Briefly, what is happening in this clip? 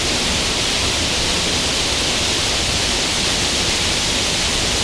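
Two-stream waterfall pouring over rock into a pool: a steady, dense rush of falling water, hissy and bright, with no change throughout.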